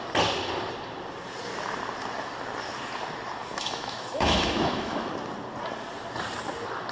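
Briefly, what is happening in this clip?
Ice hockey play around the goal: skates scraping the ice over arena noise, broken by three sharp knocks of stick and puck.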